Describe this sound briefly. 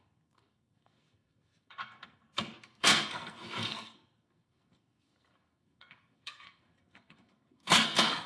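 Cordless drill-driver running in several short bursts with pauses between them, backing out the bolts of a Honda UT3 engine's flywheel cover.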